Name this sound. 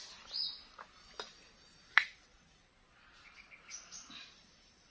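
water splashing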